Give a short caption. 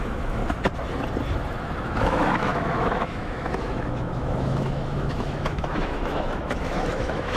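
Skateboard wheels rolling over rough concrete.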